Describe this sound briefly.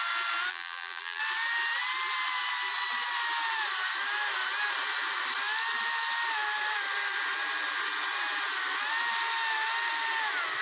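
Makita DUC353 36-volt cordless chainsaw cutting through wood, its electric motor whining continuously. The pitch wavers and dips repeatedly as the chain bogs under load. The cut goes slowly and laboriously, the saw a little short of power.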